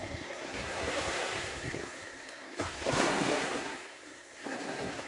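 Small waves of the Caspian Sea washing in over shallow water and a sandy shore. The rush swells and falls back twice, loudest about three seconds in, with wind buffeting the microphone.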